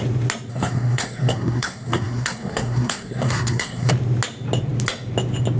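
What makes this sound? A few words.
hammer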